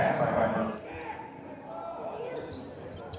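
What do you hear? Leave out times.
Game sound in a gym: a basketball bounced on the hardwood court, with short sneaker squeaks and voices around the court.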